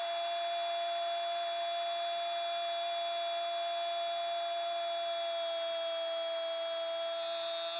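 A Brazilian football commentator's drawn-out goal call: one shouted "gol" held at a single steady pitch for about eight seconds, over the stadium crowd's noise.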